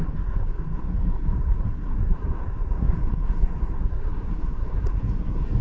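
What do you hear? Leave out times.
Steady road noise of a car driving at low speed, heard from inside the cabin: a continuous low rumble of engine and tyres.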